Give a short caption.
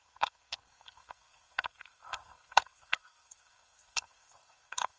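Irregular light clicks and taps of the black wire ribs of a bird cage knocking together as they are handled and bent into place.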